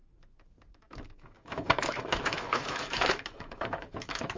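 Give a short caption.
Thin clear plastic packaging crinkling and crackling as it is handled, in two long spells.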